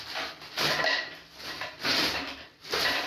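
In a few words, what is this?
plastic bag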